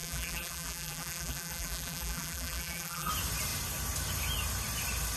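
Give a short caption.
Gas ring burner's open flame running with a steady low rumble, while small birds chirp now and then.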